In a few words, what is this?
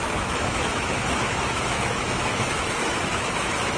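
ambient noise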